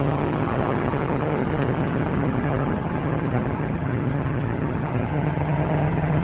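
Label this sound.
car engine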